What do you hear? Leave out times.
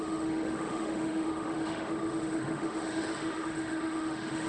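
Steady airport apron noise around a parked Boeing 747-8F: a continuous machinery hum with a high whine from ground equipment and the aircraft.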